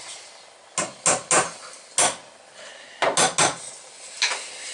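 Small metal tools being handled and set down on a wooden workbench: several sharp clicks and knocks at irregular intervals.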